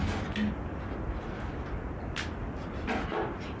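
A few soft footsteps and light knocks, scattered through a quiet stretch of room tone, as a person walks across the floor.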